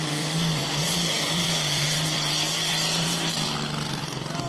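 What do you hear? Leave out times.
Modified diesel pulling tractor running at full throttle under load as it drags the sled, its engine note rising.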